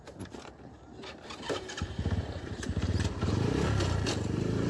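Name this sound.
engine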